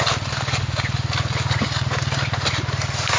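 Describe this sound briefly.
Goats foraging in dry brush, faint scattered rustling of leaves and crackling of twigs as they pull at branches.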